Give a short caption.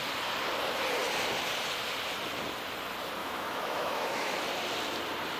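Steady rushing noise of wind on a handlebar-mounted action camera's microphone while cycling, mixed with the tyre roar of passing road traffic.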